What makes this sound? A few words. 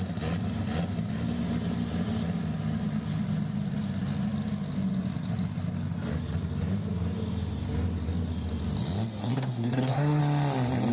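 drag car engine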